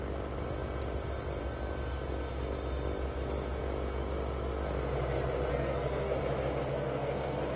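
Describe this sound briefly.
Kubota BX2822A compact tractor's diesel engine running steadily with its front snowblower working.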